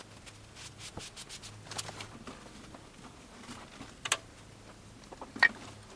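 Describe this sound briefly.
Scattered clicks, knocks and rubbing as hands work a new rubber tire onto the lower wheel of a Grizzly G0513X2 17-inch bandsaw, with a few sharper knocks.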